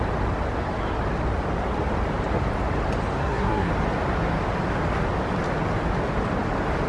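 Steady wind noise outdoors, an even hiss with low rumble and no distinct events.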